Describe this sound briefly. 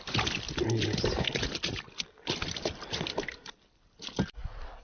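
Irregular close-up handling noise: rustling of clothing and gear with scrapes and knocks from hands working about an inflatable boat.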